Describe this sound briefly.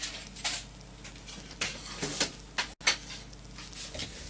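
Scattered faint clicks and rustles of things being handled and rummaged through.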